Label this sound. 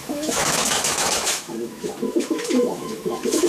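pigeon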